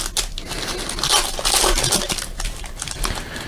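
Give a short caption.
A Topps 2019 Series 1 baseball card pack's foil wrapper being torn open by hand, crinkling.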